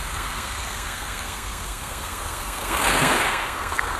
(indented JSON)
{
  "title": "P.º del Mediterraneo, Altea, Alicante, Hiszpania - (27) Helicopter low above the beach",
  "date": "2016-11-08 17:06:00",
  "description": "Binaural recording of a helicopter low above the beach.\nrecorded with Soundman OKM + ZoomH2n\nsound posted by Katarzyna Trzeciak",
  "latitude": "38.60",
  "longitude": "-0.05",
  "altitude": "5",
  "timezone": "Europe/Madrid"
}